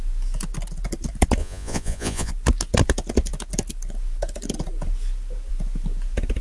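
Computer keyboard being typed on: faint, irregular keystrokes in short runs with brief pauses between them.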